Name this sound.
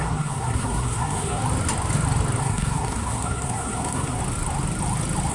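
siren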